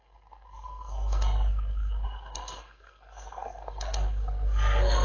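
Three sharp computer mouse clicks about a second and a half apart, each bringing up the next picture on a slide, over a low electrical hum.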